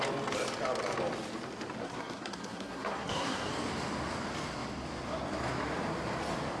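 Caster wheels of loaded roll containers rolling over a hard tiled floor: a steady rumble with a few knocks, the loudest at the very end.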